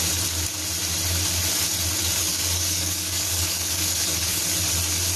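Sliced steak sizzling in oil in a pan on an induction cooker as the pieces are turned, being cooked through a second time, over a steady low mechanical hum from a kitchen appliance.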